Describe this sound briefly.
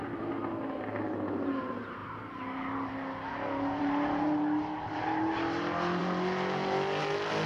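Classic muscle car engine accelerating hard at full throttle, its note climbing and dropping back through several gear changes.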